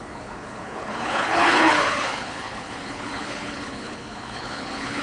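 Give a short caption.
Quadcopter with four brushless motors (Avroto 770kv on a 4S pack) whining in flight.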